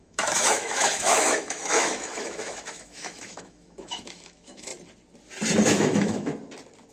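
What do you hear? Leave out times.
Shovel scraping across a concrete floor and scooping broken masonry rubble.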